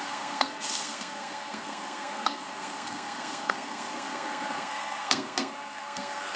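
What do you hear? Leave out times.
Steady roar of a gas wok burner under a simmering curry, with scattered sharp clinks of a steel ladle against the wok.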